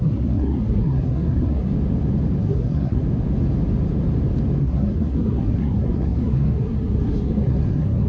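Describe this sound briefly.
Cabin noise of an Airbus A319 climbing out after takeoff, heard from a window seat over the wing: a steady, deep jet-engine and airflow rumble.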